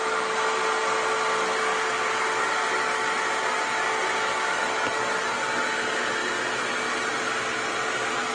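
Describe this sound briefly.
Titan T1400 canister vacuum cleaner running steadily: an even rush of air with a steady motor whine over it.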